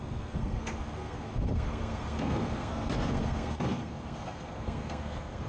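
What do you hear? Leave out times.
A steady low machinery hum.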